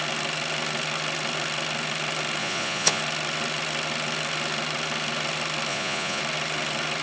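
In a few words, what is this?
machine noise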